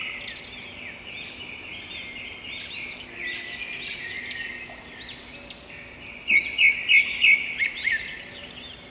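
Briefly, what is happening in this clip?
Small birds chirping and trilling throughout.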